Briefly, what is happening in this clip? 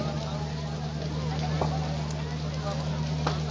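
A steady engine drone running without change, with a crowd talking and calling over it.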